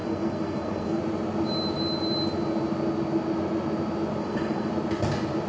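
Steady mechanical hum of a kitchen appliance, with a thin high whine for about a second near two seconds in. About five seconds in, a metal ladle clinks against the steel soup pot.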